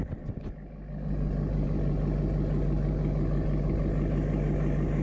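Chevrolet Corvette 6.2-litre V8 idling steadily while still warming up after a cold start. The exhaust note dips briefly, with a few faint clicks, under half a second in.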